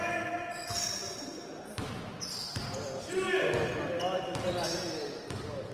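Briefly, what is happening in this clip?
Basketball dribbling and bouncing on a hardwood gym floor during a game, the impacts echoing in a large hall, with players' voices shouting and calling out over it at intervals.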